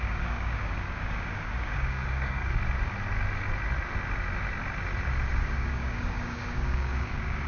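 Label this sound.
wind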